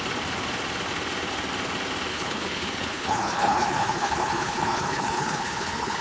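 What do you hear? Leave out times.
Street traffic: cars and a light truck pass slowly, with engine rumble and tyre noise.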